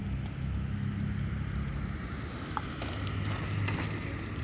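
Outdoor street ambience: a steady low rumble, with a cluster of crackling clicks about two and a half to three and a half seconds in.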